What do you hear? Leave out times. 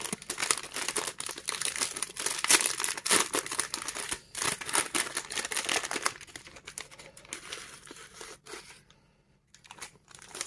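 Plastic ice-lolly wrapper crinkling and tearing as it is handled and opened by hand, in two bouts of crackling.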